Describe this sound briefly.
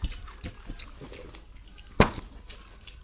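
Fingers mixing and scooping watery panta bhat (rice soaked in water) on steel plates, with wet squelching, drips and mouth eating sounds. Irregular sharp clicks of fingers on the steel run throughout.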